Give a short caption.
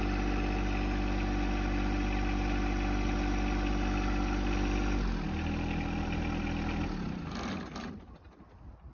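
Compact tractor engine running steadily as the tractor drives along.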